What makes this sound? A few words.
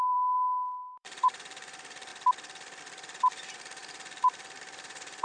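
test tone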